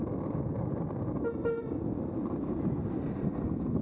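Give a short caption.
Steady rush of wind and the many wheels of a Buggy Rollin wheeled body suit rolling fast down an asphalt mountain road.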